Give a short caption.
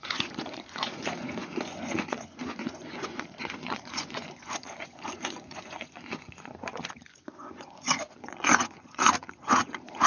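Close-miked crunching and chewing of crispy fried chicken tossed in a sweet-salty galbi sauce, with repeated crisp bites through the coating.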